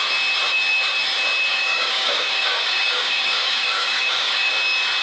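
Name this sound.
air blower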